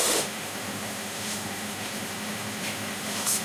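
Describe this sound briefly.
Steady hum of kitchen ventilation.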